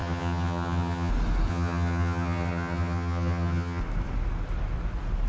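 Outdoor street noise: a steady, deep rumble with a haze of traffic-like noise over it.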